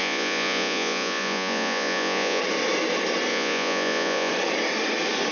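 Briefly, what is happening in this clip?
Hand-held hair dryer blowing steadily while drying bangs: an even rushing noise with a faint steady whine above it, swelling and easing slightly.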